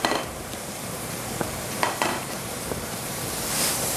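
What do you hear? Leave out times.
A few light clicks of metal plating tweezers and crockery on a steel counter over a steady rushing background noise.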